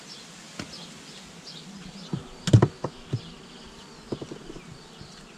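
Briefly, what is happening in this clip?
Honeybees buzzing steadily around open wooden hives, broken by a few sharp knocks as the hive is worked.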